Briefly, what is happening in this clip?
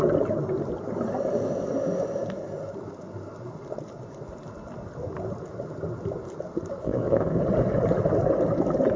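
Scuba diver's regulator breathing underwater.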